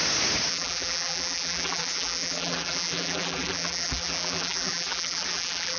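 Steady rain: an even hiss dotted with the ticks of single drops and a few soft low thumps, the sharpest about three and a half seconds in.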